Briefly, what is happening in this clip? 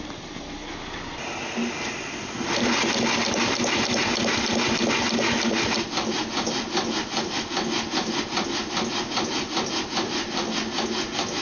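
A Bolton 17 marine steam engine with Stephenson's link reversing gear runs on 15 psi saturated steam, making a fast, even clatter of crank and valve gear.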